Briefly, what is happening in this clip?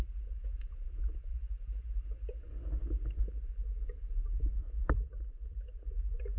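Underwater sound of a diver swimming, heard through the camera's housing.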